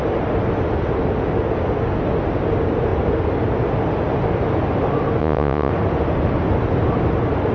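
Steady snowstorm wind: a continuous low rumble with a faint held howl above it, no gusts or breaks.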